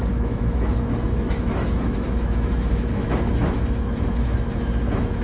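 Cabin of a Shinano Railway electric train running along the line: a steady low rumble of wheels on track under a constant electrical hum, with a few faint clicks at irregular moments.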